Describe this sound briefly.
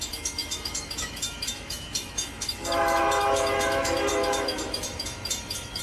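Lead diesel locomotive of an approaching BNSF intermodal freight train sounding its multi-chime air horn in the grade-crossing pattern: long, long, short, long. The low rumble of the locomotives' engines grows steadily louder as the train nears.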